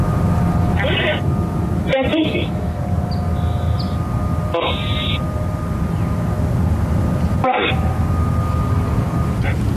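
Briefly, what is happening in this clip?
Ghost-box 'portal' speaker playing spirit-box software output: a steady noisy hum with faint held tones, broken by short chopped voice-like fragments and three sudden cut-outs. The investigators take the fragments for spirit voices singing.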